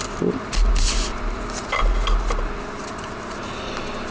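A few soft taps and slides as a deck of cards is handled and set down on a table, in the first two seconds, then quiet room tone.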